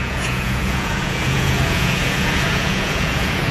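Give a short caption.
Steady noise of road traffic, passing vehicles blending into one continuous hum.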